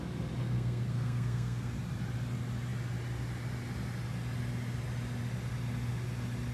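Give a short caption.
Cessna 402C's twin turbocharged flat-six piston engines and propellers droning inside the cabin: a loud, steady low hum with the level wavering slightly.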